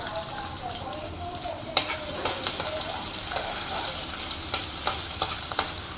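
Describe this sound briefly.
Chopped onions sizzling in hot oil in a non-stick pan, a steady frying hiss.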